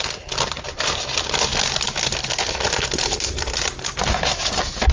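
Clear cellophane packets of paper craft ephemera crinkling and rustling in the hands as they are handled, with a short low thump near the end.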